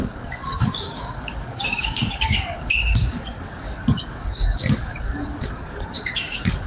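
Basketball bouncing on an outdoor hard court in irregular dribbles, with short high squeaks scattered among them.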